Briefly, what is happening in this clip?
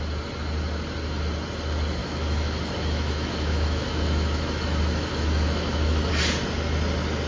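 Diesel engines of a standing passenger train idling: a steady, loud, low pulsing hum.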